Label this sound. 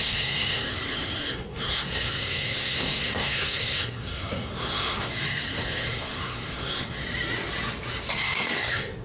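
robot motor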